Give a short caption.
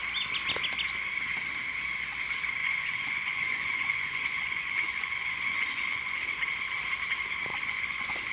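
Steady chorus of insects holding several constant high pitches.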